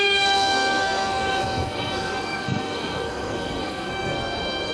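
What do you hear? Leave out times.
Ultra micro foam RC jet's 8 mm motor and direct-drive propeller whining steadily.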